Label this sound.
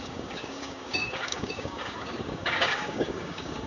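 bird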